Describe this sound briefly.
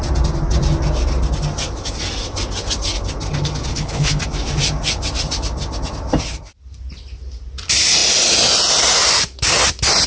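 A paintbrush scrubbing a dark coating onto a cast-iron mangle wheel in quick, rapid strokes.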